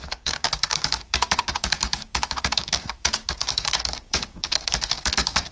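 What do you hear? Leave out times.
Typing on a computer keyboard: a rapid, continuous stream of keystrokes with a few brief pauses.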